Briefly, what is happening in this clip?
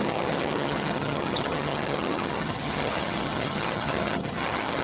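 Strong wind buffeting the microphone over the rush of water breaking and streaming along a sailboat's hull as it drives through rough seas.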